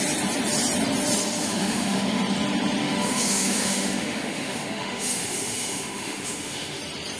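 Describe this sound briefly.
Freight train hauled by two electric locomotives approaching and passing close by. It grows steadily louder, with two sharp clicks on the approach, and is loudest as the locomotives go past, with a faint steady tone over the noise. It eases a little as the box wagons roll by.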